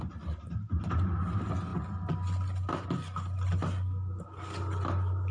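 Television soundtrack without speech: a steady low hum with a faint high tone, and scattered knocks and clicks.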